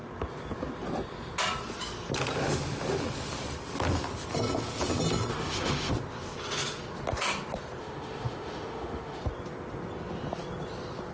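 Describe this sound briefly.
Scattered knocks, clicks and clatters of kitchen things being handled and moved, irregular and spread through the stretch.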